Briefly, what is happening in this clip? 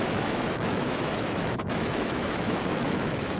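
Strong wind buffeting the microphone: a loud, steady rushing noise with brief lulls, the surf on the sea mixed in beneath it.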